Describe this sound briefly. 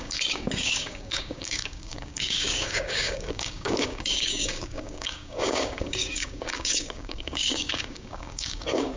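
Chewing of Maggi noodles and samosa, with a fork scraping and clinking on a stainless steel plate as food is scooped up.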